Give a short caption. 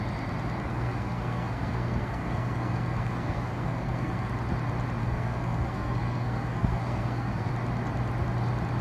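Aquarium pump running: a steady low hum with an even hiss over it.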